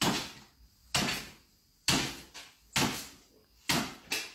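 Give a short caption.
A small dog jumping repeatedly on its hind legs.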